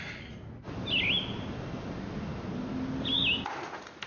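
A small bird chirping twice, each a short warbling call, about two seconds apart, over a steady background hiss.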